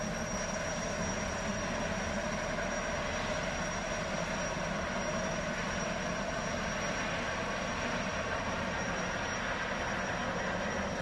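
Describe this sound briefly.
Gas turbines of a jetfoil running as it pulls away from the quay: a steady high-pitched whine over lower engine tones and the rush of its water jets.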